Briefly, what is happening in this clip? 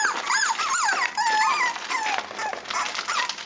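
A litter of Cavalier King Charles Spaniel puppies whining and yelping together in many short, overlapping, high-pitched cries, with clicks and scratches among them.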